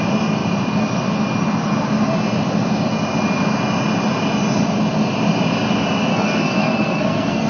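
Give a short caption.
An F-16 fighter's jet engine running at low power on the ground, a steady whine with a low rumble beneath.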